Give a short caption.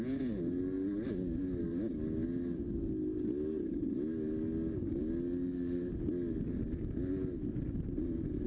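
Dirt bike engine being ridden hard, its pitch rising and falling over and over as the throttle is opened and closed through the gears.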